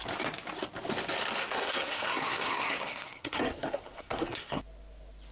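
Clicks, knocks and rustling of objects being handled, with a denser stretch of rustling in the middle.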